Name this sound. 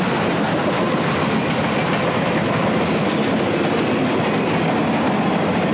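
freight train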